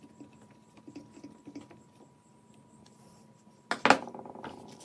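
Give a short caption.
Electric drill boring two holes into a wooden stock.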